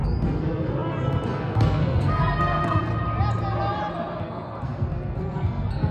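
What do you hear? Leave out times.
Volleyball rally on an indoor court: the ball being hit and players' shoes on the hard floor, with voices echoing around the large hall.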